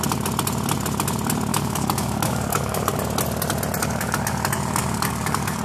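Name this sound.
motorcycle engine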